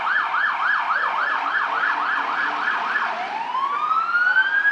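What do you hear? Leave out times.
Emergency vehicle siren changing patterns. It opens with steady horn-like tones.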